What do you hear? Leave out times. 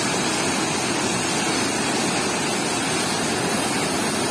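Water pouring through a barrage sluice gate and churning into white water below, a loud, steady rushing with no break.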